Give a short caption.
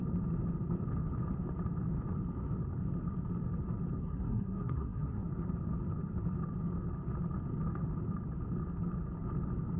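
Steady rumble of riding noise (wind and tyre noise) picked up by a bicycle-mounted action camera while riding.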